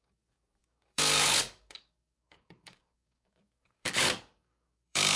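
Cordless impact driver hammering lag bolts tight into wood studs through a metal wall-mount plate, in three short bursts: about a second in, about four seconds in, and near the end. Small clicks come between the bursts.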